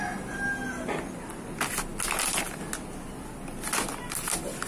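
Clear plastic retail packaging of a toy crinkling as it is handled, in two short crackly bursts about two seconds apart. A rooster's crow trails off in the first second.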